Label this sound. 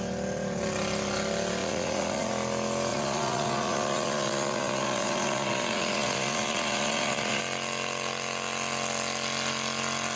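tractor engine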